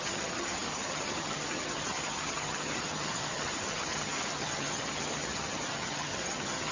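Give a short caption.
Small waterfall pouring steadily down a narrow rock gorge, a constant rushing splash of water.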